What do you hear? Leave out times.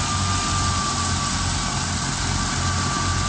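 Tractor-driven wheat thresher running steadily.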